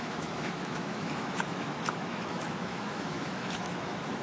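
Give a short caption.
A hand turning a cardboard box: a few faint, scattered light taps of fingers on cardboard over a steady background hiss.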